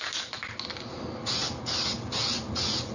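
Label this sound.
spray can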